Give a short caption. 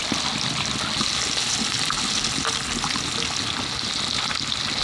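Turmeric-coated fish steaks frying in hot oil in a wok.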